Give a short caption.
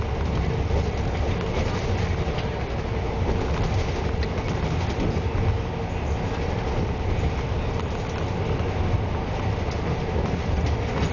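Neoplan Centroliner double-decker bus cruising on a motorway, heard from inside the upper deck: a steady deep rumble of engine and road noise under a steady hum, with scattered clicks and rattles from the body.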